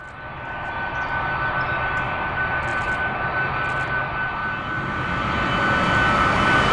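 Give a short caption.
Boeing C-17A Globemaster III's four turbofan engines running as it taxis.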